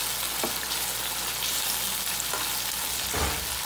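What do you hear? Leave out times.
Chicken pieces sizzling in oil and sauce in a nonstick wok as a silicone spatula stirs them, a steady frying hiss.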